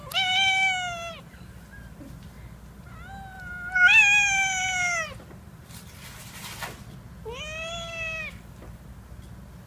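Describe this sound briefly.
A mother cat meowing while nursing her kittens.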